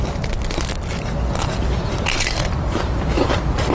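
Chips crunching as they are bitten and chewed: a run of small crackles about half a second in, then a sharper crunch a little past two seconds.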